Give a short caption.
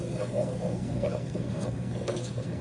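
Ground corn frying in melted butter in a pot, sizzling steadily while it is stirred with a wooden spoon.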